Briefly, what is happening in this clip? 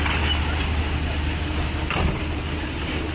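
Jeep Wrangler Rubicon idling with a steady low engine hum.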